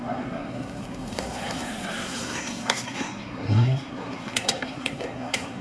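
Cutlery clinking and scraping against dishes during a meal, with several sharp clinks in the second half and a dull low thump about three and a half seconds in, over a steady low hum.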